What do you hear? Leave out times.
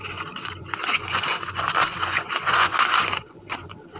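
Soap flowers being handled and pushed into a basket packed with tissue paper: crinkly rustling and scraping in uneven bursts.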